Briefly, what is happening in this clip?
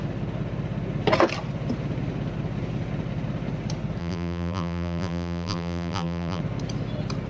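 Fishing boat's engine running with a steady low drone.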